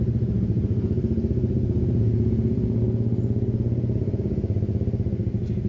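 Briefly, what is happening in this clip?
A steady low mechanical rumble, like a motor running, throughout.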